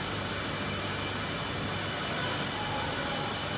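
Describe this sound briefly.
Sawmill machinery sawing timber: a loud, steady noise of blades running through wood.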